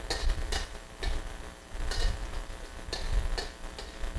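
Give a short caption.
Minced garlic sizzling in hot oil in a wok while it is stir-fried, a metal spatula scraping and clicking against the wok again and again.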